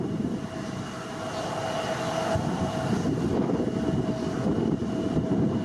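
Boeing 787-8 airliner's Rolls-Royce Trent 1000 turbofans at takeoff thrust as it rotates and lifts off: a steady dense rumble with a thin steady whine above it.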